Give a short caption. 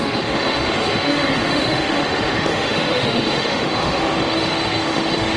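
Jet engines of a KLM Boeing 747 running loud on the runway.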